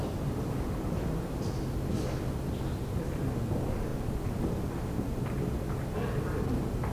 Berlin: Vermessungspunkt Friedel- / Pflügerstraße - Klangvermessung Kreuzkölln ::: 28.03.2012 ::: 00:39